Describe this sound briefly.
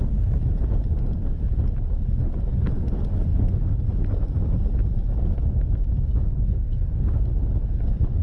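Wind buffeting a camera microphone on a moving road bike: a loud, steady low rumble.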